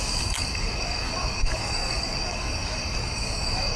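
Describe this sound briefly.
A steady, high-pitched chorus of evening insects, crickets or katydids, under short rustles and sharp clicks from fishing tackle being cast and reeled.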